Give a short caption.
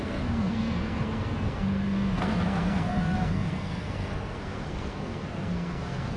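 Motor vehicle engines passing on a road.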